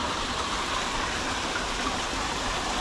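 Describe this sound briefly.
A small forest stream running over stones: a steady rush of water.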